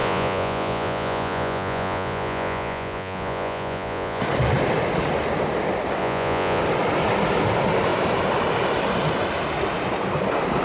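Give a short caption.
Sea waves washing onto a beach.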